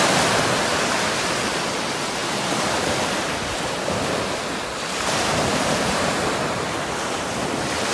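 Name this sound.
ocean waves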